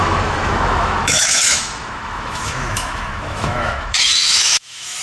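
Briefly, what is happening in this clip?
Two short bursts of an angle grinder with a cut-off wheel biting into the sheet-metal body to open a hole for a side-dump exhaust.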